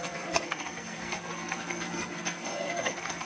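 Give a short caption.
National De-luxe electric blender motor running steadily as it blends a liquid mint mixture.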